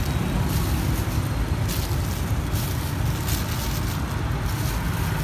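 Steady low rumble of street traffic, with a few brief crinkles of a thin plastic bag as peeled palm fruit pieces are bagged.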